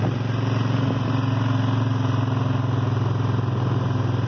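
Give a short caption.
Engine of a small vehicle running at a steady, unchanging pitch while travelling slowly.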